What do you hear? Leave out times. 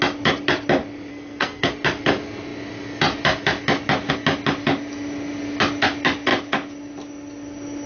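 A mallet striking a carving chisel as it cuts chips from a wooden panel: sharp knocks in quick runs of two to seven, with short pauses between runs.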